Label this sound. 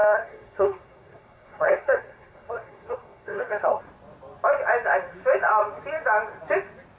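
loudspeaker speech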